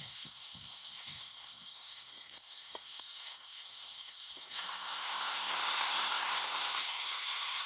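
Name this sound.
frying food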